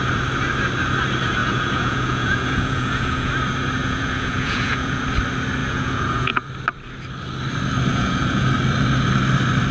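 Steady drone of a small propeller aircraft's engine heard inside the cabin during the climb. About two-thirds of the way through there are a couple of sharp clicks and the drone briefly drops away before returning.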